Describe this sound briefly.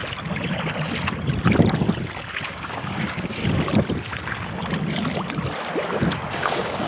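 Sea kayak on the move.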